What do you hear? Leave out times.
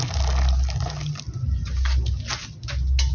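Boiling water poured from an aluminium pot into a plastic bowl of garri and palm oil.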